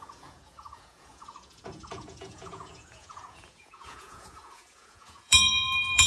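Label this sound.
bell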